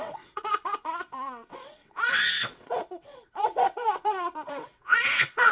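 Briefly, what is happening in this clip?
A baby laughing and babbling: runs of quick, repeated laugh pulses between longer drawn-out vocal sounds that waver up and down in pitch, with brief pauses in between.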